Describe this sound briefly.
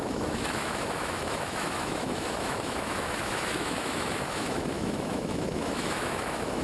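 Wind buffeting the microphone on a Honda ST1100 Pan European motorcycle ridden at dual-carriageway speed: a loud, steady rush of wind with the bike's running and road noise underneath.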